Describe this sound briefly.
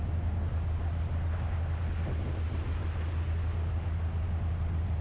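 Steady low drone of a 40-foot trawler's diesel engine running under way, with an even hiss over it.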